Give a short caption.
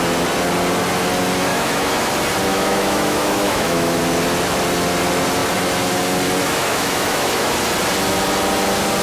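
Dodge Challenger SRT Hellcat's supercharged 6.2-litre HEMI V8 running under load on a chassis dyno, a loud, held engine tone at a fairly steady pitch.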